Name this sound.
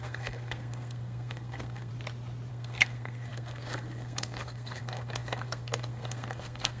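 jig tying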